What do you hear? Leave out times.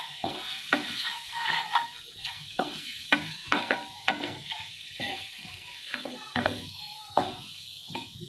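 Wooden slotted spatula stirring and scraping a thick onion-tomato masala around a non-stick kadai, with many short uneven scrapes and knocks against the pan. Underneath, the masala sizzles in the oil as the freshly added spice powders fry.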